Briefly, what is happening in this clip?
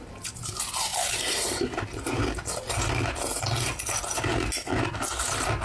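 Crushed ice being chewed: dense, irregular crunching that keeps going.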